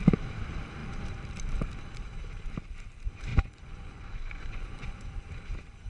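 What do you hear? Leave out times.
Mountain bike descending a loose gravel and rock trail: continuous tyre rumble and rattle from the bike, with several sudden knocks as the wheels hit rocks and bumps, over wind noise on the camera microphone.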